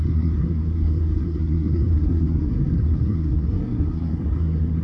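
Boat's outboard motor running steadily with the boat under way, a constant low rumble with a steady engine hum.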